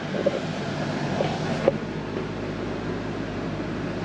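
Wall-mounted room air conditioner running with a steady hum, with a few faint clicks in the first two seconds.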